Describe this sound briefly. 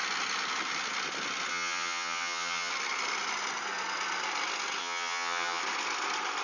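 Diesel engines of heavy road-construction machinery running steadily.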